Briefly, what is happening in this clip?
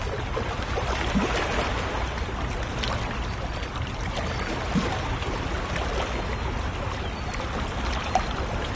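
Steady running water, a trickling, stream-like wash.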